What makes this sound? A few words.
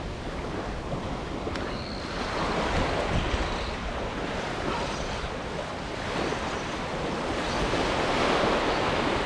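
waves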